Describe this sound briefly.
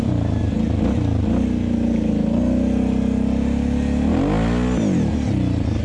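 Kawasaki KFX 700 ATV's V-twin engine running and being revved up and down under load while ridden through thick mud.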